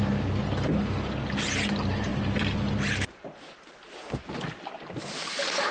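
A boat's motor running with a steady low hum, with short hissing gusts over it, stopping abruptly about three seconds in; then quieter rustling and a brief hiss.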